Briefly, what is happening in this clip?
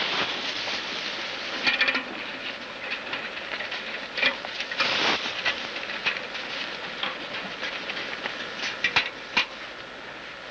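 Close rustling and scraping of gloved hands working at a wire fence, with a handful of sharp clicks and snaps.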